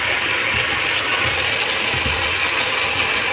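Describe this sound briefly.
Tomato-onion masala sizzling steadily in oil in a steel kadhai on the stove, a continuous crackly hiss.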